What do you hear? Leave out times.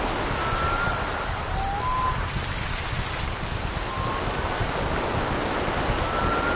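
A rapid, steady, high-pitched pulsing chirp throughout, with short whistled chirps scattered over it and a low rumbling noise underneath.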